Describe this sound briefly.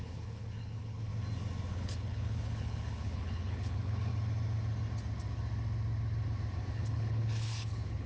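BNSF diesel-electric freight locomotives passing at close range, their engines a loud steady low drone, with occasional clicks from the wheels on the rails.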